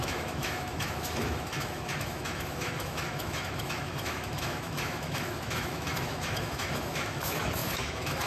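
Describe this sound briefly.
Plastic film converting machine running.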